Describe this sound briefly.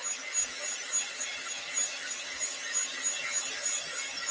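Handheld heat dryer switched on abruptly and blowing steadily, a hiss with a high whine, drying wet watercolour paint.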